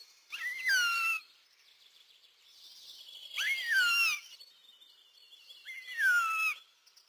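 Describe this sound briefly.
Northern goshawk (Accipiter gentilis) calling.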